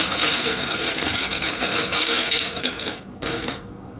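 Many small metal charms jingling and clinking together as they are rattled, dense and continuous, stopping a little after three seconds in with one short last rattle just before the end.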